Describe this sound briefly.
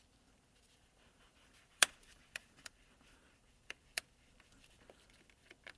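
Pliers and a spring hose clamp clicking and tapping as the clamp is worked back into position on a coolant hose: scattered sharp clicks.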